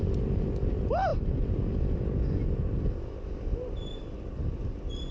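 Wind rushing over the microphone of a handlebar-mounted camera on a moving bicycle, with road noise from the tyres; it eases a little about three seconds in. A short rising-and-falling call cuts through about a second in.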